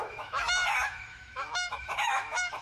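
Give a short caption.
Geese honking.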